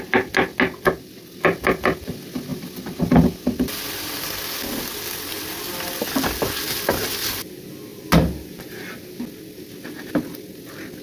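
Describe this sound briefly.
Chef's knife chopping garlic cloves on a wooden cutting board: sharp taps of the blade on the wood in quick, even runs, with pauses between.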